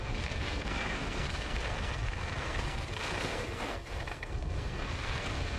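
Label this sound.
skiing wind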